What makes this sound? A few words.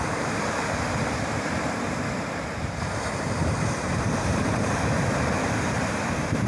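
ocean waves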